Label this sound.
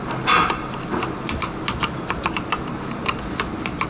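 computer keyboard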